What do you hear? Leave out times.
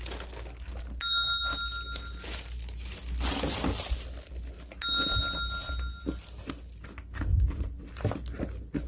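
Thin plastic crinkling and rustling as gloved hands handle plastic food packaging.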